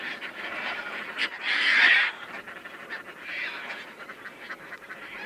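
Caspian terns calling, several harsh, raspy calls overlapping. The loudest comes about one and a half seconds in and lasts about half a second.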